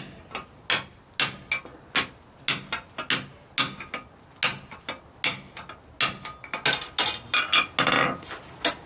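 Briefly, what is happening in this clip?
Hand hammer striking a tapered steel drift on a steel anvil, driving it through a hot punched slot to widen it.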